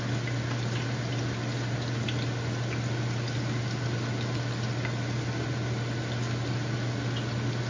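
Steady bubbling hiss of food cooking on the stove, over a constant low hum, with a few faint light clicks.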